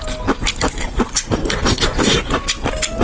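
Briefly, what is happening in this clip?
Close-up eating of rice noodles in soup.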